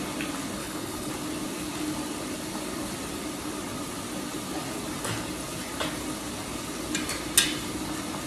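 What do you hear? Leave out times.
Steady hiss of broth simmering and food sizzling on an electric hot pot with a centre grill plate.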